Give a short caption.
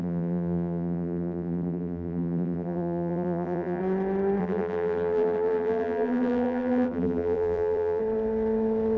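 Honda CBR600RR's inline-four engine through an aftermarket Leo Vince exhaust under way, holding mostly steady revs.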